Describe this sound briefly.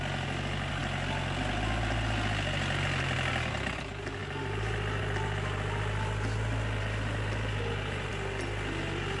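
Jeep engine running steadily as it drives slowly up a rough, muddy track.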